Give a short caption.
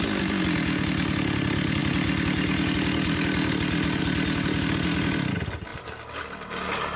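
Stihl 066 Magnum 92cc two-stroke chainsaw engine held at steady high revs on the throttle.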